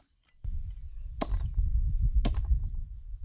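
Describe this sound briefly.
Irregular sharp knocks of a knife chopping on a cutting board, with a few clinks, over a low rumble that comes and goes in two long stretches.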